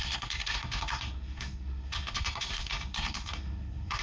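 Fast typing on a computer keyboard: two quick runs of keystrokes with a single keystroke in the short gap between them, over a low steady hum.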